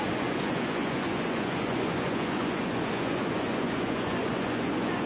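Whitewater rapid rushing steadily: a constant, even noise of churning, pouring water.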